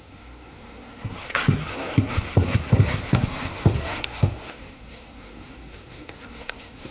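Rustling and a run of soft thumps as a hand rubs a dog's fur against a leather sofa, starting about a second in and lasting about three seconds before it settles back to quiet.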